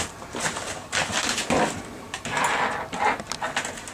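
Rustling and scattered light clicks of test leads and banana plugs being handled, irregular and on and off throughout.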